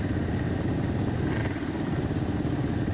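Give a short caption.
Several enduro dirt bikes idling together with a steady, dense engine sound. The nearest is a Husqvarna FE 350, a 350 cc four-stroke single.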